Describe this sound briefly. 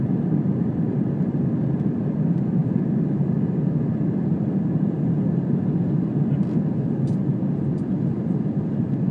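Airbus A320 cabin noise during the initial climb after takeoff: the jet engines at takeoff power and the airflow heard from inside the cabin as a steady low rush.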